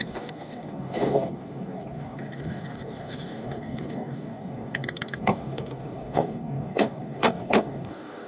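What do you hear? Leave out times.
Workshop handling sounds: scattered scrapes and rubbing with short clicks and knocks as tools and materials are moved about on a workbench.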